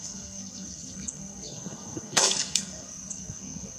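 Spring-piston air rifle (.177 Cometa New Fenix) firing a single shot about two and a half seconds in, a short sharp crack. About a third of a second later comes a fainter second click, the pellet striking the metal silhouette target.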